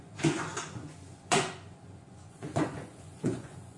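The plastic lid of a Monsieur Cuisine Connect food processor being unlocked and lifted off its stainless steel bowl: four sharp clunks spread over a few seconds, the first two the loudest.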